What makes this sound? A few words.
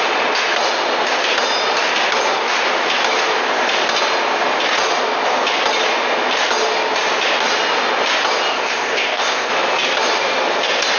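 forging hammer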